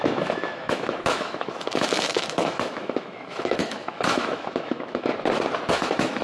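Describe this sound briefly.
Fireworks and firecrackers going off: many sharp bangs and crackles in quick, irregular succession, without a pause.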